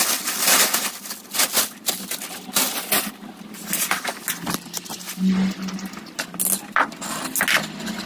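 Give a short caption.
Fabric and leftover fibres being torn and scraped off a cat scratching post by hand.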